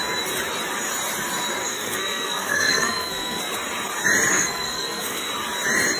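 Cordless stick vacuum cleaner running steadily with a high whine. The sound swells briefly every second or two as the roller head is pushed over a cat lying on the floor.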